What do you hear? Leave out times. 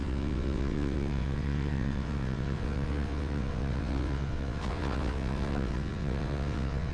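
ATV engine running under way, its pitch rising and falling with the throttle.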